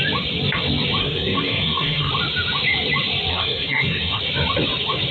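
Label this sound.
animal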